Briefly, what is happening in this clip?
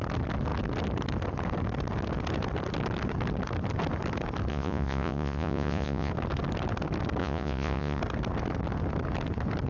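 Suzuki Boulevard C50's 805 cc V-twin running steadily at cruising speed, mixed with wind rushing over the microphone.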